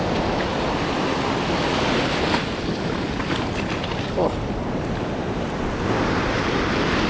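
Surf breaking and washing on a beach, with wind buffeting the microphone, a steady rush of noise throughout.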